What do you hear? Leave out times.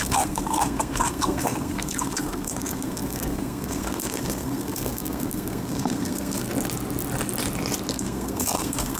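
Close-miked eating of fried chicken: crisp crunching bites and chewing.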